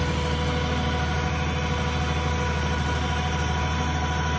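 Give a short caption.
Engine of an old open-station tractor running steadily under way, a low, even drone with a steady hum above it.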